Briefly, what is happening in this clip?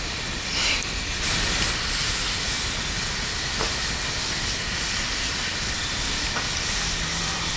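Campfire burning with a steady hiss and a few faint pops.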